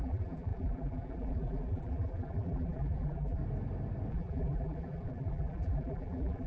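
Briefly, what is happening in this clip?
Steady low rumble inside a car's cabin from the engine idling, with a couple of faint clicks.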